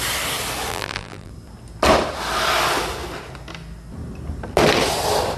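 Two sharp hits about three seconds apart, each trailing off in a hiss, with a similar swelling hiss before the first.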